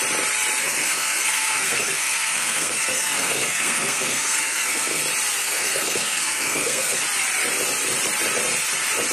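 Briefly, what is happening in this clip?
Electric hand mixer running at speed, its twin beaters whisking eggs and sugar to a foam in a stainless steel bowl: a steady motor whine that wavers in pitch as the mixer is moved.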